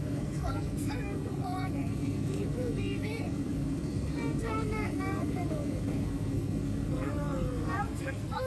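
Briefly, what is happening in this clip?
Turbofan airliner heard from inside the cabin during takeoff and climb: a steady, deep engine and airflow roar, with indistinct voices over it at times.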